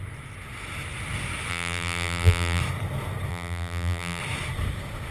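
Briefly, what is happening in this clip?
Wind rushing over a body-mounted camera's microphone during a speed-wing launch and flight.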